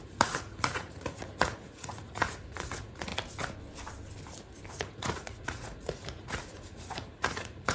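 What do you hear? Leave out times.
Oracle card deck being shuffled by hand.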